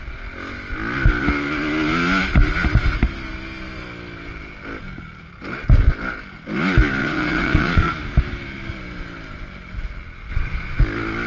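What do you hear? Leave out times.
2015 Honda CRF250 single-cylinder four-stroke motocross engine, recorded close on the bike while it is ridden round a dirt track. The engine revs up and falls back again and again, with sharp knocks and clatter between the revs.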